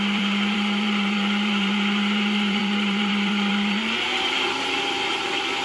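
Vitamix blender motor running steadily, churning a thick mixture of raw bone marrow, eggs, banana and frozen blueberries. About three and a half seconds in its pitch steps up a little as the speed dial is turned.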